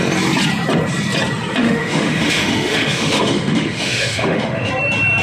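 Brake drum of a Toyota Hilux Revo rear brake clicking and scraping against the shoes and hub as it is twisted and worked off by hand. There is one sharp metallic knock about one and a half seconds in.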